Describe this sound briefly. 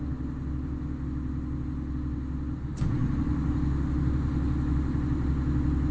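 Concrete pump's diesel engine running steadily.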